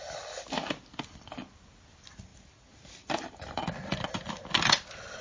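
LEGO bricks and pieces of a home-built puzzle box being handled: scattered light plastic clicks, scrapes and short rustles, with a brief cluster of them near the end.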